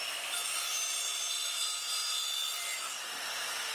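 Evolution Rage4 1250 W 185 mm multi-material chop saw running at speed and cutting through PVC pipe: an even motor whine with the blade's rasping cut through the plastic.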